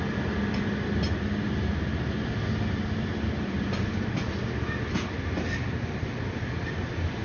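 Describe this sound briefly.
Freightliner freight train passing.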